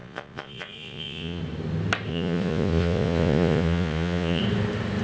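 A few quick taps of a small plastic glitter jar being shaken over slime in the first second. After that a low rumbling noise swells up and holds steady.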